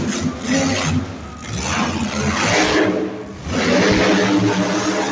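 Monster truck engine revving hard. The throttle drops off about one and a half seconds in and again about three and a half seconds in, picking back up each time.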